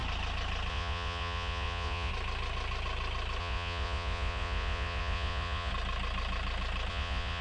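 Brand-new Yanmar 4JH5E four-cylinder marine diesel idling steadily on its first run, heard up close in the open engine compartment. It is running smoothly, with its raw cooling water now circulating through the hoses.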